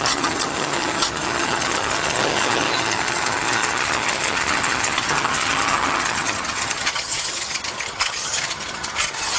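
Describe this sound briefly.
Street-stall background noise: a steady din of traffic and city sound that shifts abruptly several times as the shots change.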